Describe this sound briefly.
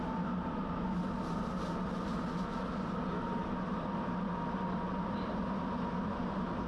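Rubber-tyred Sapporo subway train running at steady speed through the tunnel, heard from inside the car: an even, loud rumble of tyres and running gear with a thin steady tone above it.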